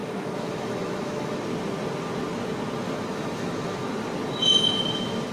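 Electric freight train running on the tracks: a steady rumble with a hum, and a short high wheel squeal about four and a half seconds in.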